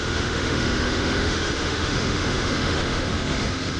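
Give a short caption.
Motorcycle engine running hard at speed through the gears, steady and loud, under heavy wind rush on the helmet-mounted microphone.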